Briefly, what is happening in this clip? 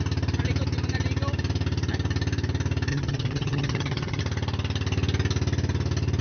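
Engine of a motorized outrigger boat (bangka) running steadily while the boat is underway: a loud, fast, even beat that does not change.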